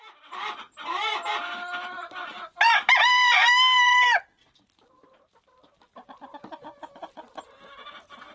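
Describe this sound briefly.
A flock of chickens.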